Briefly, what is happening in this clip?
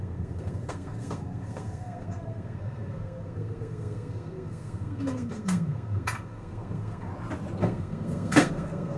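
Siemens Avenio tram braking to a stop.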